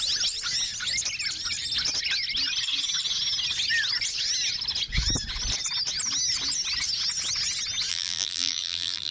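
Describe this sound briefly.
Bird-lure recording.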